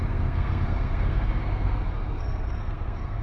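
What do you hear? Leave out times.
Ducati Scrambler motorcycle riding along at steady speed, its L-twin engine running with a dense, steady low rumble.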